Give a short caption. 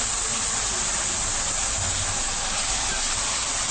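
Raw prawns just added to hot masala sizzling in the pot.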